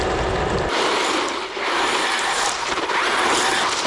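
XLF X03 brushless-motor RC monster truck driving fast over dirt and gravel, its tyres churning and throwing grit. For about the first second heavy rumble from a camera riding on the car sits under it.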